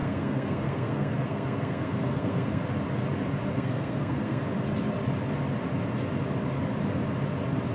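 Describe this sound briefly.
Steady, unbroken hum and rush of a lit gas stove burner, with a constant machine drone under it, while sugar syrup heats in a steel ladle over the flame.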